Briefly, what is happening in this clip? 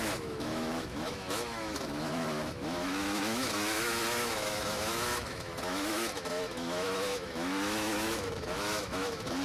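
GR7 250 two-stroke enduro motorcycle engine on the move, its pitch climbing and dropping again and again as the throttle is opened and closed, with frequent short knocks from the bumpy ride.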